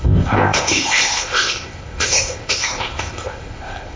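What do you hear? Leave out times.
Flat metal spatula scraping and knocking against an aluminium kadai as frying lentil fritters are turned in hot oil.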